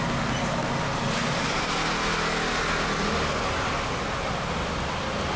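Street traffic: a steady low engine hum with a vehicle passing, loudest about two seconds in.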